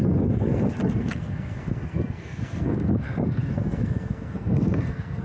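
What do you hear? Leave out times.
Wind buffeting the microphone: an irregular low rumble that rises and falls in gusts.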